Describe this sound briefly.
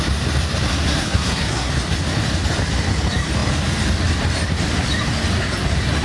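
Freight train of tank cars and covered hoppers rolling past at close range: steady, loud noise of steel wheels on the rails, heaviest in the low end and unbroken throughout.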